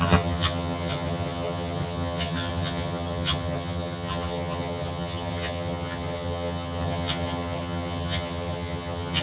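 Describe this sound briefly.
Close-up eating sounds as beef and noodles are eaten with wooden chopsticks: about a dozen sharp, irregular clicks.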